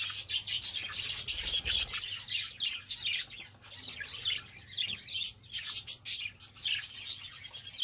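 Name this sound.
budgerigar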